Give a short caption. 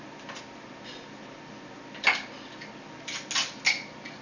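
Sticky tape pulled off a roll and torn in short rips, with paper paint-sample strips handled and pressed down. A few faint rips.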